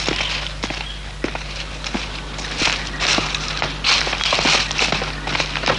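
Footsteps crunching irregularly through dry leaf litter and twigs on a forest floor, growing louder and more frequent about halfway through.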